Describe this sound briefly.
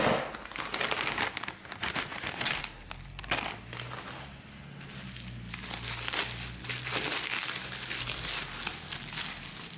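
Plastic postal satchel being cut open with scissors and bubble-wrap packing being handled, giving crinkling, rustling and sharp crackles throughout.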